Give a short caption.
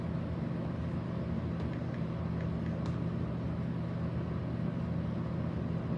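A steady low hum with faint hiss, room and equipment noise.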